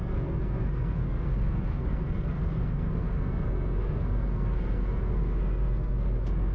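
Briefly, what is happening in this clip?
Inside the cabin of an Opel Corsa C with a 1.0-litre three-cylinder petrol engine cruising flat out at about 160 km/h. The engine drones steadily near 5000 rpm, mixed with wind and road noise.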